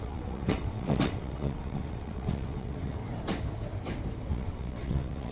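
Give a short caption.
Indian Railways train running, heard from on board: a steady rumble of the wheels on the track with sharp, irregular clacks as they cross rail joints.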